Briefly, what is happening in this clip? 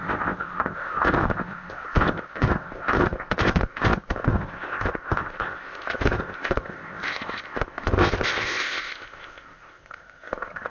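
Water rushing and splashing around a surfboard-mounted action camera as the board rides through a breaking wave, with many sharp slaps of water against the board and camera housing.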